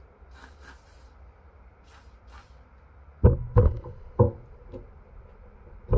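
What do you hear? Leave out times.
Several short hisses from an aerosol can of Star brite fogging oil sprayed through its straw into a Mercury outboard distributor, loosening a stuck part.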